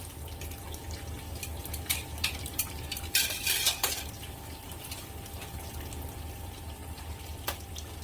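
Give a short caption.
Large pot of beef offal and brisket simmering in broth, the liquid bubbling and sloshing over a steady low hum.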